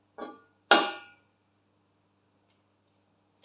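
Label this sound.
kitchenware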